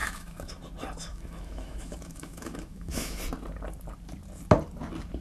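Close-miked eating sounds: chewing with small wet mouth clicks, a brief rustle about two and a half seconds in, and one sharp click near the end.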